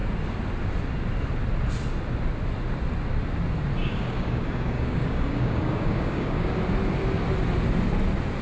台北市中山區松江里 - In the Street
Environmental sounds, Walking In the Street, Motorcycle sound, Traffic Sound, Binaural recordings, Zoom H4n+ Soundman OKM II
Taipei City, Taiwan